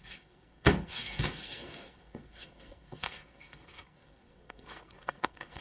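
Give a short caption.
Handling noise close to the microphone: sharp clicks and knocks as the phone and its makeshift tripod mount are adjusted.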